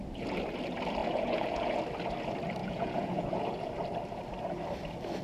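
Sugar syrup pouring from a plastic bucket into a beehive feeder, a steady pour that starts about half a second in.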